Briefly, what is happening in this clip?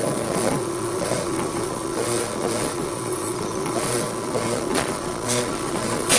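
Drill press running with a steady hum as the bit is fed slowly through an oak gear disc to drill a rung hole.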